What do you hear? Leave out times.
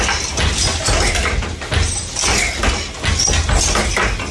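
Wooden floor loom being worked: repeated, irregular wooden knocks and clatter from the beater, shafts and treadles as a boat shuttle is thrown through the shed and the weft is beaten in.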